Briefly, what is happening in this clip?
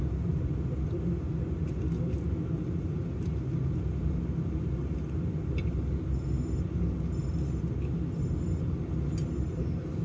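Low, steady rumble of a vehicle engine idling, heard from inside the cab.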